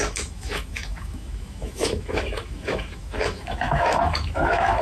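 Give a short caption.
Close-miked chewing of a mouthful of stir-fried asparagus: many small wet mouth clicks throughout.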